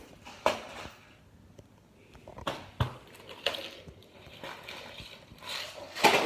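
Handling noise: several sharp knocks and short rustles as a can and other objects are knocked about and grabbed on a granite countertop and the recording phone is handled, the loudest rustling knock near the end.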